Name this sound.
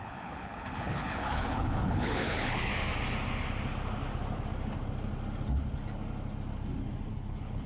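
vehicle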